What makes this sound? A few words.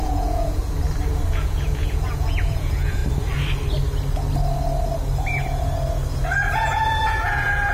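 rooster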